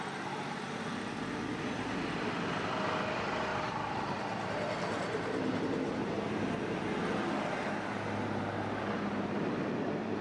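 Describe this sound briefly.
Diesel railcar train passing close by: its underfloor diesel engines running and steel wheels rolling on the rails in a steady, loud noise.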